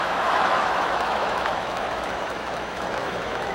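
Large audience laughing and clapping at a joke, swelling about half a second in and then slowly easing off.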